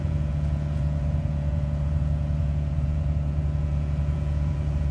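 Diesel engine of an asphalt paver running steadily while it lays blacktop.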